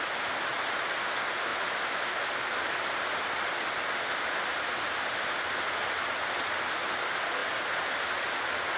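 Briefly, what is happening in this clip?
Heavy rain pouring down steadily: a dense, even hiss of countless drops striking wet ground, unchanging throughout.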